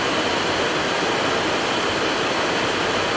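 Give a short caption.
Steady rushing noise of airflow and aircraft systems on the flight deck of a Boeing 737 MAX on final approach.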